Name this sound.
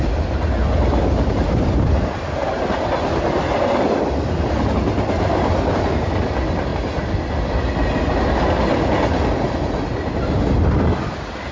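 freight train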